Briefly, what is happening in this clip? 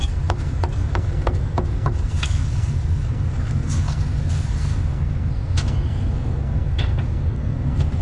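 Cleaver chopping roast pork on a thick round wooden chopping block.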